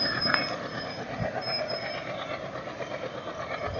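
Passenger train running along the track in the distance: a steady rumble of wheels on rails, with a faint high thin whine on and off in the first half.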